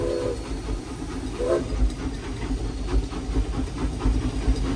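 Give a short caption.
Steam locomotive running with a loud rumble heard from the tender. After a cut.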